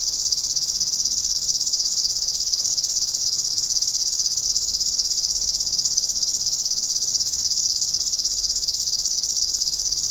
river warbler, Meeksi
river warbler up close